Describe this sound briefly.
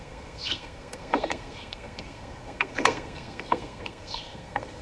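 Side-post battery terminal wrench being turned to tighten the positive terminal bolt.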